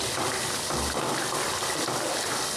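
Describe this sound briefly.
Bean curry simmering in a metal pot on the stove, with a steady sizzling hiss. A steel spoon stirs it, making light scrapes and clicks against the pot.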